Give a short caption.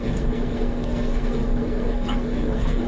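A metal spoon clicking faintly and irregularly against a roasting pan as pan juices are spooned over sliced pork, over a steady low hum.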